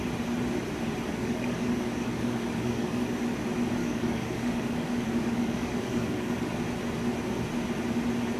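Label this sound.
lab equipment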